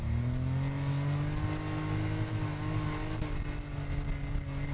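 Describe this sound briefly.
Can-Am Maverick X3 side-by-side's turbocharged three-cylinder engine driving off-road, heard from the cockpit, its pitch climbing and dropping again several times as the throttle is opened and eased off.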